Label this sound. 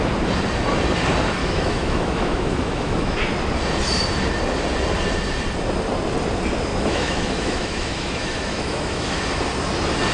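train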